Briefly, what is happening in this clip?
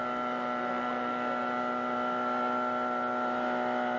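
Fire pump engine running at high revs to drive the hoses.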